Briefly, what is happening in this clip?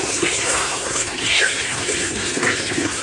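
A crowded mass of lele catfish thrashing and churning at the water surface: a steady splashing and sloshing hiss with many small sharp splashes.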